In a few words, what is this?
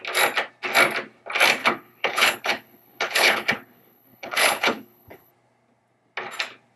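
ratchet wrench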